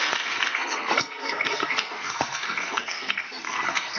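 Audience applauding, many hands clapping together, thinning out near the end.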